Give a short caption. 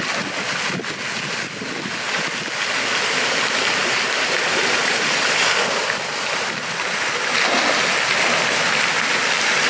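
Steady storm rain falling, an even, unbroken hiss.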